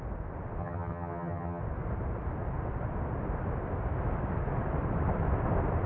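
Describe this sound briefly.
Lava fountain erupting from a volcanic crater: a low rushing rumble that builds steadily louder as the fountain surges up in a geyser-like burst.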